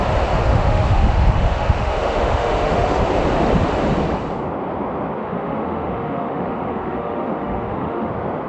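Steady rush of moving river water with wind buffeting the microphone. The rush turns quieter and duller about four and a half seconds in, then fades out near the end.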